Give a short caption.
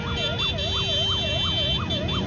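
A siren yelping.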